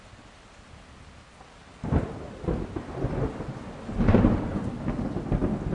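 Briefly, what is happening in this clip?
Thunderstorm with steady rain.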